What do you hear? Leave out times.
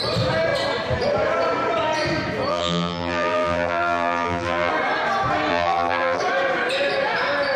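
A basketball being dribbled and bounced on a hardwood gym floor amid indistinct shouts and chatter from players and spectators, all echoing in a large hall.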